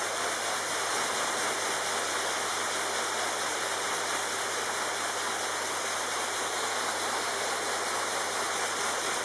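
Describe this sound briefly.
Vacuum cleaner running steadily, its brush nozzle on the hose working over a quilted bedspread: a constant rushing hiss with a low hum underneath.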